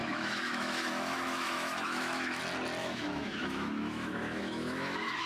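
Car engine held at high revs, its pitch rising and falling, while the tyres squeal and spin through donuts.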